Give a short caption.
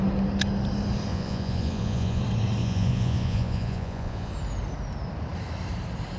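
A motor engine running nearby: a steady low hum whose pitch shifts slightly.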